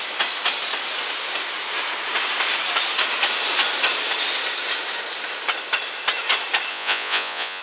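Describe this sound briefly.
Double-stack container well cars of a freight train rolling past, with a steady rush of wheel-on-rail noise and repeated sharp wheel clicks.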